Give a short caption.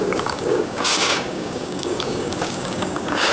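Steam iron pressing a crease into trousers on an ironing board.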